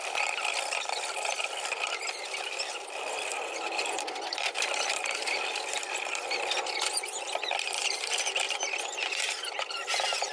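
Toothbrush bristles scrubbing cleaner over the solder side of a speaker amplifier's circuit board, faint scratchy brushing with many small irregular clicks, cleaning corroded solder joints.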